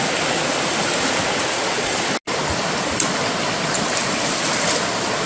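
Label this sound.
background noise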